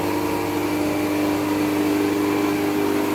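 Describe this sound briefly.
Small stationary engine driving a forage chopper, running steadily at a constant speed.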